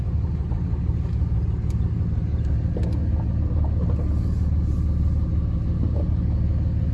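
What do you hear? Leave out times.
Diesel pickup engine of a 2005 Dodge Ram 2500 (5.9-litre Cummins inline-six turbo diesel), heard from inside the cab as a steady low rumble while the truck rolls slowly.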